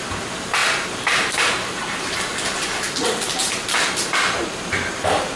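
Coconut milk simmering in a pan: a steady soft hiss with several sharp pops as bubbles burst now and then.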